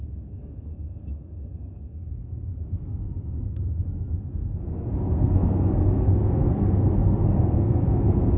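Road and tyre noise heard inside a moving car: a low steady rumble that becomes louder and hissier about halfway through, at highway speed. A single brief click comes just before the change.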